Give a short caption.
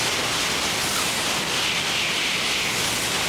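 N700-series Shinkansen passing through a station at high speed without stopping.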